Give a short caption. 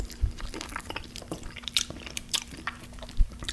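A person chewing a rotisserie chicken wing with his mouth close to the microphone: wet chewing with many small crunches of the bitten-off bone end.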